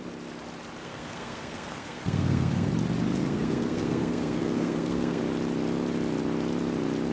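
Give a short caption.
Steady rain falling.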